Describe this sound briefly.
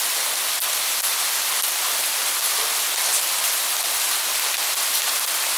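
Steady rain falling.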